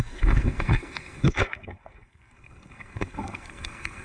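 Water splashing and sloshing around a camera held at the water's surface, with a sharp knock about one and a half seconds in. After that the camera is under water, and the sound goes muffled and faint.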